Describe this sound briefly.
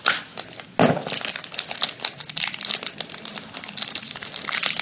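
Clear plastic parts bags crinkling and tearing as they are handled and pulled open by hand, with irregular crackles and a few sharper snaps.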